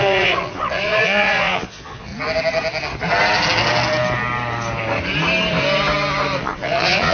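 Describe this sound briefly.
Zwartbles sheep bleating, many calls in quick succession and overlapping one another.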